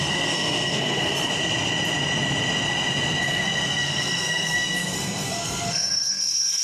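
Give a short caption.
Bombardier Toronto Rocket subway train pulling into the station: a loud rumble of wheels on rail as the cars pass.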